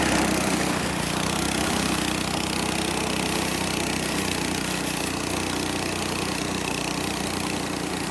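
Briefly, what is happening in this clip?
Homemade snowdog track sled's 212cc Pro Point single-cylinder engine running hard as the machine pushes through deep snow.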